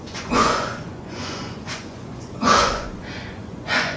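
A woman breathing hard under exertion during a side plank exercise: several short, sharp breaths, about one a second.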